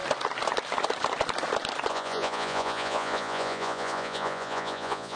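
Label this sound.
applause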